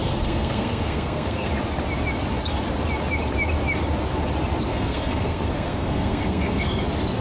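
Outdoor field ambience: scattered small bird chirps and short calls, some in quick little runs, over a steady low rumble of background noise.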